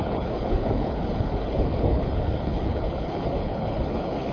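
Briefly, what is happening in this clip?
Rough surf washing and breaking against a rock ledge, a continuous rushing of whitewater, with wind buffeting the microphone.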